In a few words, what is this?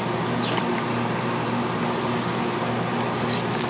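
dog eating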